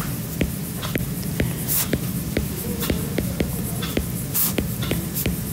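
Stylus tapping and scratching on a tablet screen while handwriting words: irregular light clicks, about two or three a second, over a faint low hum.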